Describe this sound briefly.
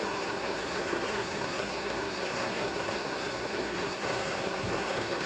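Countertop blender running steadily at high speed, grinding Brazil nuts, dates and milk into a smoothie, with the nuts breaking down.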